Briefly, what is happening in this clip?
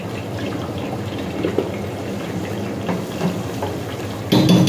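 Sliced onions sizzling steadily in hot oil in a cooking pot, just added for frying.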